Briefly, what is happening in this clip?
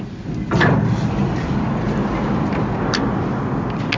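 Hitachi elevator's sliding doors opening with a steady mechanical running noise.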